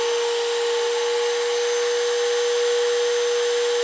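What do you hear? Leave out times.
Compact router running at full speed with a steady high whine, its bit cutting into a wooden block as it is guided back and forth.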